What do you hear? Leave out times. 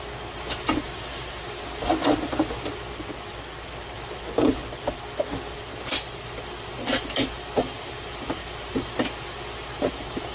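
Sheet-metal top cover of a Dell DX720 server chassis being set on and slid into place by hand: about a dozen scattered metallic clicks and knocks, some in quick pairs, as the lid is seated and latched.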